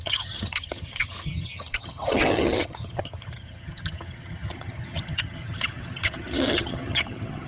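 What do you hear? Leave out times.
Close-up eating sounds: a person chewing and biting into mouthfuls of fried fish head and rice, with irregular crunches and clicks and a few louder bursts.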